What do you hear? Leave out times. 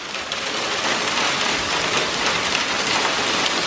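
Heavy rain mixed with hail pelting the driveway and a car outside an open garage door.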